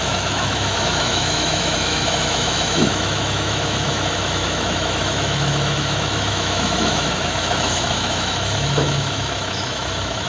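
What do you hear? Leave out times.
Hino FM 260 TI truck's six-cylinder diesel engine running steadily at idle, driving the hydraulics of its loader crane while the boom is worked, with a few sharp clicks.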